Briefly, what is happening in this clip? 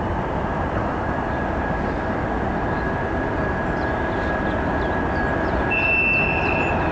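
2M62UM twin-section diesel locomotive with loaded coal gondolas approaching from a distance, a steady rumble slowly growing louder with a thin high tone held throughout.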